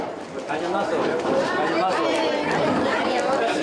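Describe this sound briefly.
A group of people talking over one another in lively, overlapping chatter.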